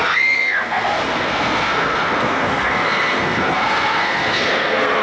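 Expedition Everest roller coaster train running in the dark: a steady rush of wind and track noise. A short high shriek comes about half a second in.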